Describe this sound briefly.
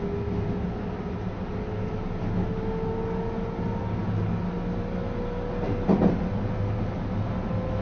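JR West 221 series electric train heard from inside its motor car: the MT64 traction motors and gears whine over the steady running noise, their pitch rising slowly as the train gathers speed.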